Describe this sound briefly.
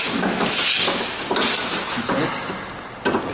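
Hydraulic hose quick-couplers being handled and snapped onto their fittings: a run of sharp metal knocks and clicks.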